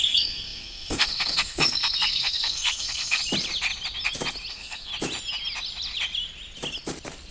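Soft birdsong ambience, many small birds chirping and trilling, with a scatter of faint light clicks.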